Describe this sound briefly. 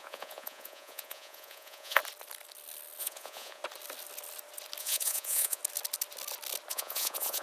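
Utility knife blade scraping and shaving a tiny wooden lure body in scattered small clicks and scrapes.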